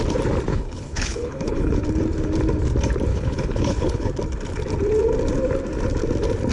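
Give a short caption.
Langfeite L8S electric scooter ridden over rough ground: a steady rumble with constant small rattles and knocks from the ride, and a faint motor whine that rises and dips in pitch several times.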